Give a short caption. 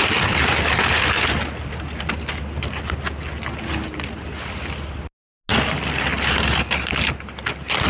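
Dry leaf litter rustling and crackling as hands work through it, in two stretches.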